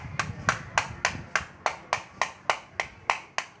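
Toy hammer tapping repeatedly in a quick, even rhythm, about three and a half sharp knocks a second.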